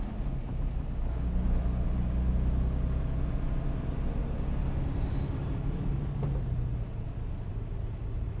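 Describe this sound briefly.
A Freightliner Cascadia tractor's engine and road noise, heard from inside the cab as the weighted truck drives at about 35 mph. In the last instant, the Detroit Assurance Active Brake Assist acoustic collision warning starts: a pulsed high beep that signals the system has detected the obstacle ahead and is about to brake.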